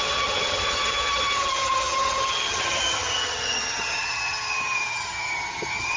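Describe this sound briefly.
Handheld electric trim router running with a steady high whine while a round bit cuts a channel into a wooden knife-handle scale.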